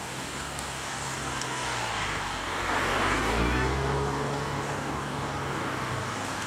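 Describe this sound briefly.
Road traffic: cars and light vans driving past one after another over a level crossing, four passings that each swell and fade, with a low engine hum.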